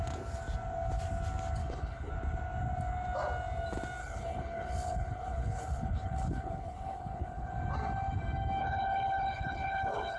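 Federal Signal 2001-SRN rotating electromechanical outdoor warning siren sounding a steady alert tone, holding one pitch with overtones, for a severe thunderstorm warning.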